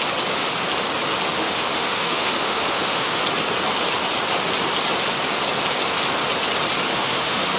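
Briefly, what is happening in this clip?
Steady rain falling: an even hiss with faint, scattered drop ticks, and no thunder.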